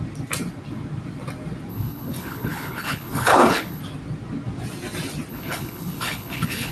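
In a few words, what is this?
paper towel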